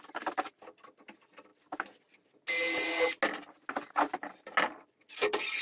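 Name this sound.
cordless drill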